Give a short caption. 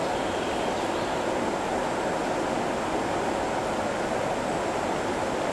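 The Glatt river rushing over shallow rapids: a steady, even noise of fast-flowing water.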